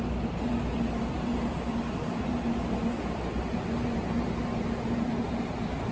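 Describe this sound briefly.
N700-series Shinkansen train running through the station on a tight curve.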